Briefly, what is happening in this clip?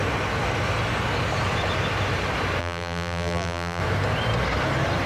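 Distant construction-site noise.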